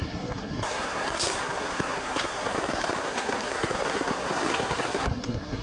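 Low, steady hiss of background noise from the recording, with a few faint clicks.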